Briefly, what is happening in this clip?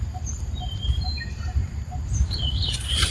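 Outdoor forest ambience.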